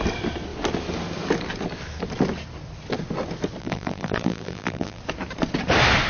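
Handling noise on a snowmobile's plastic body panels: scattered light taps and knocks, then a louder brief scraping rush near the end.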